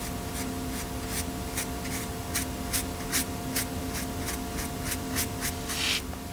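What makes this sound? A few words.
paintbrush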